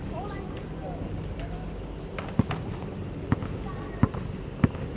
A group of children in the playground, Traffic Sound, Birdsong
Zoom H2n MS +XY
Yuli Township, Hualien County, Taiwan, 7 September 2014